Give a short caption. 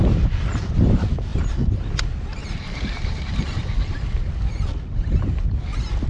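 Wind noise on the microphone and water lapping against a kayak's hull, with scattered small knocks and clicks.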